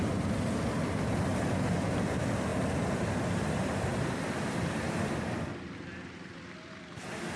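Hot air balloon propane burner firing into the envelope during ground inflation, a steady roar. It drops away for about a second and a half near the end, then comes back.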